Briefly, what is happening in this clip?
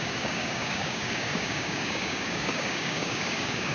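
Steady rushing of a waterfall, an even hiss with no rise or fall, with a couple of faint footsteps on the dirt trail.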